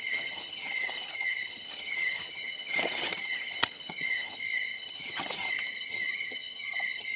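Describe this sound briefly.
Night insect chorus of several steady, high-pitched calls.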